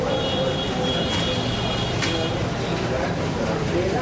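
Indistinct voices of several people talking over a steady low hum, with a thin high-pitched tone for about two seconds near the start.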